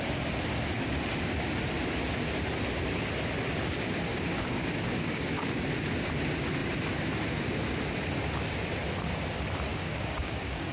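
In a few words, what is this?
forest ambience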